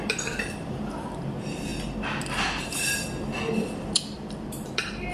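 Metal spoon and fork clinking and scraping against a ceramic plate while eating fish and rice. The clinks are scattered and irregular, with one sharper clink about three and a half seconds in.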